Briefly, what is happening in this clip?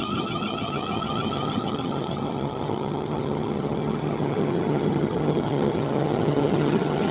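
South Western Railway Class 450 Siemens Desiro electric multiple unit pulling out and running past close by: a steady electric whine over the rumble of wheels on rail.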